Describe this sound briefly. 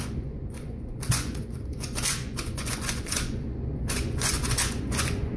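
Yuexiao Pro M stickerless 3x3 speedcube being turned at speed.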